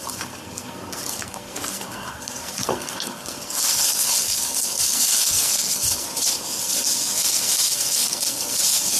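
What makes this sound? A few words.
herb rubbing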